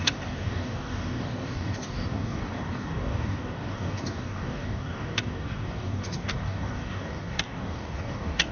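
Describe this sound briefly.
A car going past and accelerating.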